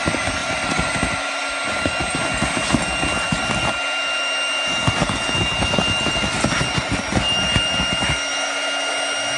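A Boston terrier's paws digging and scrabbling on an inflated air mattress, making many irregular soft thumps and scrapes on the vinyl, over a steady mechanical hum with a high whine.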